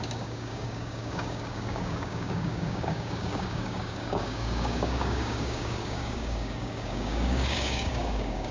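Jeep Wrangler Rubicon crawling past slowly in four-wheel low, its engine a steady low hum at crawling revs, with tyres crunching over dirt and small knocks from the rough track. The engine swells as the Jeep comes closest near the end.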